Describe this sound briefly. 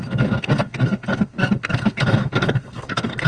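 A steel bench vise worked closed and open again and again on a bandsaw blade, giving a rapid, irregular run of metallic clicks and clanks from the handle, jaws and blade. It is pressing the blade's teeth to reduce their set.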